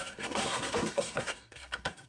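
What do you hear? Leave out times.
Cut-up Priority Mail cardboard being folded and creased into a box by hand.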